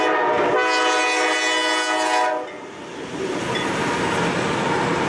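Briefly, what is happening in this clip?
A CSX freight locomotive's multi-chime air horn blows long and short blasts for the grade crossing, ending long, long, short, long, over a ringing crossing bell.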